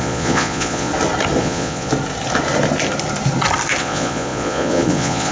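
Footsteps crunching on debris and grit, with scattered faint crunches and clicks and a cluster of sharper ones about three and a half seconds in.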